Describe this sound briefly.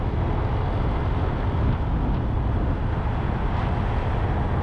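Wind buffeting the microphone over the road noise of a motorbike riding along at speed, steady.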